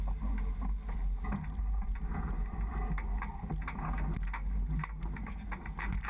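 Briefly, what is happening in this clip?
Wind buffeting the microphone of a boom-mounted action camera on a J80 sailboat, over water rushing past the hull. Many small knocks and clicks from gear and crew moving on deck.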